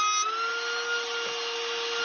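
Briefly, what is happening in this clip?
Benchtop thickness planer running steadily.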